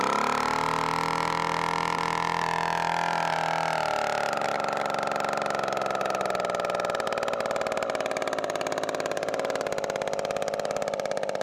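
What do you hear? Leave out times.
3W-55 two-stroke petrol engine of a giant-scale model Spitfire catching on a hand flip of the propeller and running.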